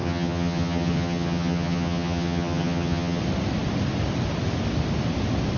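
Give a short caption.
Whitewater creek and waterfall rushing down a narrow rock gorge: a steady, unbroken rush of falling water, deepest in the low range.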